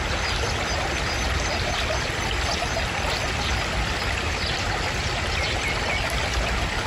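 Steady rush of water flowing along a concrete irrigation channel beside the fields. About six and a half seconds in it gives way to a louder splashing pour, as water is tipped from a clay bowl onto glutinous rice in a metal basin.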